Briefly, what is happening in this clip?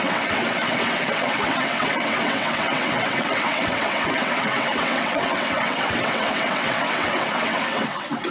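Water sloshing and swishing in the drum of a Zanussi Electrolux 1200 front-loading washing machine as the drum turns on a wash cycle.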